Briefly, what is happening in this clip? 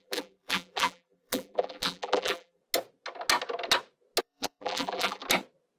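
Small magnetic balls snapping together in sharp, irregular clusters of clicks as slabs of them are pressed onto a layered magnetic-ball build.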